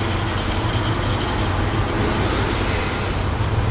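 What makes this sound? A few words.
pencil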